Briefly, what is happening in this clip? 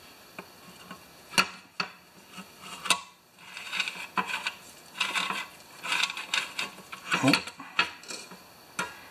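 A recoil starter's plastic pulley and spring being fitted into and handled in its housing by hand.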